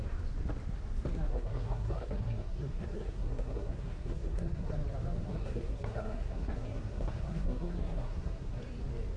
entrance, Royanji garden, Kyoto - soft rain of trees seeds
gardens sonority
stairs, steps, gravel path, people talking, trees, birds